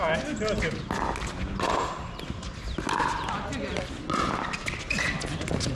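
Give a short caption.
Pickleball rallies: repeated sharp pops of paddles striking a plastic pickleball.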